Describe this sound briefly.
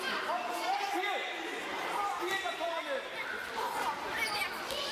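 Girls' handball game in a sports hall: children's voices shouting and calling across the court, with the thuds of the ball bouncing and striking, echoing in the hall.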